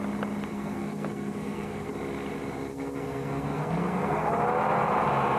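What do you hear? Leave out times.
Two cars accelerating hard side by side, a Ford Mustang with a swapped-in 5.0 V8 and a V6 Pontiac Firebird.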